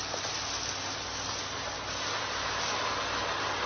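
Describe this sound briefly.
Rock salt crystals pouring from a plastic bag into a perforated metal popcorn can.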